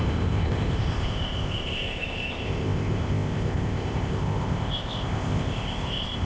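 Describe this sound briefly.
Dense city traffic heard from a moving motorcycle: a steady low rumble of engines.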